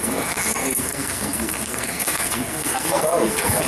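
Footsteps in sandals on a concrete pavement, irregular light clacks, with people's voices in the background.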